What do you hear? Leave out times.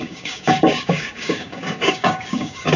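Dishes being washed by hand: steel pots scrubbed and scoured, a rubbing, scraping sound with scattered knocks and clinks of the pots.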